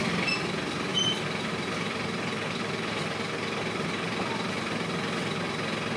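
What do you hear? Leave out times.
Interior noise of a Scania N230UB single-deck bus on the move: the five-cylinder diesel engine's steady drone under road and running rumble.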